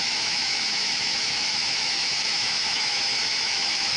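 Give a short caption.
Sawmill band saw ripping a mahogany timber lengthwise: a steady, high-pitched whine that holds unbroken through the cut.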